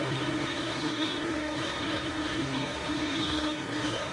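ShopSabre CNC router spindle running a low-helix end mill that is roughing out a pocket in an acetal (Delrin) sheet. A steady spindle hum, with a higher cutting hiss that swells and fades repeatedly as the tool moves through the plastic.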